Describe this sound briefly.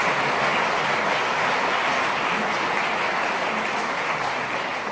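Audience applauding.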